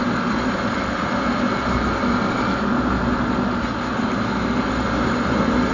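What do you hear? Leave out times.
Motorcycle engine running steadily while cruising, with low wind rumble on the microphone.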